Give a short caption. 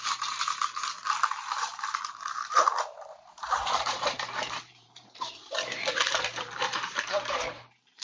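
Paper and plastic packaging crinkling and rustling as a small salt lamp is unwrapped by hand.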